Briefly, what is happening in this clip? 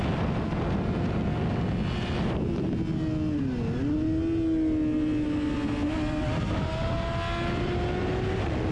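Yamaha sportbike engine at speed on a racetrack, heard from on board.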